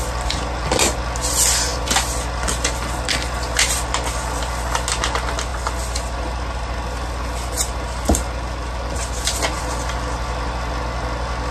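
Tools and paper being handled on a cutting mat: a sharp clack about a second in and a smaller one near eight seconds, with light ticks and paper rustles between, over a steady low hum.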